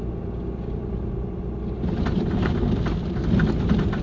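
A truck running, heard from inside the cab, a steady low hum at first; a little over one and a half seconds in it gets louder and is joined by rapid rattles and knocks as the solid-axle truck bumps over a rough field track.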